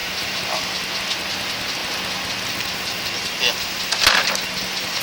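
Sewer inspection camera's push cable being pulled back through a drain pipe: a steady hiss with light crackling scrapes and one sharp knock a little over four seconds in, over a faint electrical hum.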